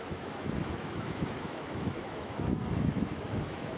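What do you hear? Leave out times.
Small waves washing in and running back over a sandy beach.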